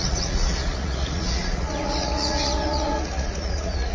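Horn of an approaching ALCo diesel locomotive, sounding once as a single steady note for about a second, midway through. Birds chirp throughout over a steady low rumble.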